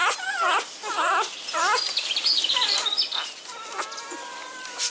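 Four-day-old Belgian Malinois puppy crying while held, with several high wavering squeals in the first two seconds and a longer steady whine near the end.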